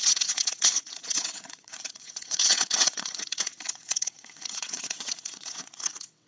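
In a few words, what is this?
foil wrapper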